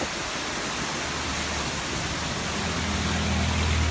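Fast, churning floodwater rushing through a spillway: a steady, loud rushing noise. A low rumble builds underneath from about halfway through.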